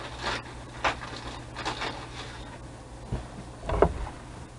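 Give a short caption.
A person taking a hit on a box-mod vape and exhaling.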